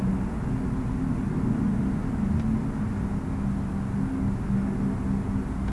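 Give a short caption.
Low steady hum of room tone, with a few faint clicks.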